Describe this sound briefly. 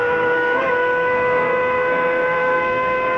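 Formula One racing engine heard onboard at high revs.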